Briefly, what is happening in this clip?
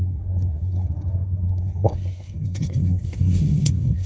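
Hand tools and metal parts clinking and scraping during work under a car, over a steady low hum.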